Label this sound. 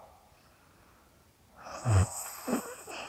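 snoring person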